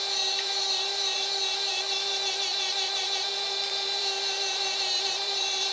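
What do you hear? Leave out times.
Sealey bench grinder running with a wire wheel: a steady hum under a scratchy high hiss as brake caliper slider pins are held against the spinning wire brush to clean them.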